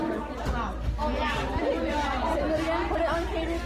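Chatter of several voices talking over one another, the words not clear.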